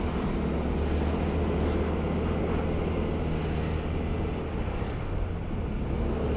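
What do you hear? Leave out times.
Small white-plate (under 250 cc) motorbike's engine running steadily while being ridden, an even drone with no change in pace.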